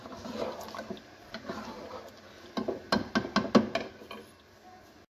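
Wooden spatula stirring and turning chicken pieces in yogurt masala in a cooking pot, scraping and knocking against the pot, with a run of sharp knocks about two and a half to three and a half seconds in.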